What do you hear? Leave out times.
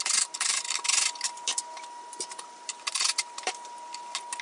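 Small metal bolts clicking and clinking as they are handled and set one by one into the holes of a steel seat mounting plate.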